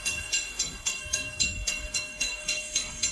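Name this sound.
crossing bell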